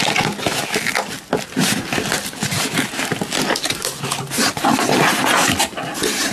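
Hands rummaging through a box of costume jewelry: irregular small clicks and clinks of pieces knocking together, with rustling and scraping between them.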